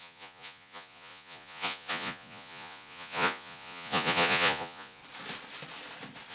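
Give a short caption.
Plastic bubble wrap being gathered and pulled out of a cardboard box, crinkling and rustling.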